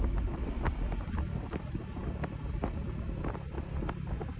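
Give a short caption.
Wind buffeting the microphone of a motor scooter at road speed, a steady low rumble with the engine running underneath.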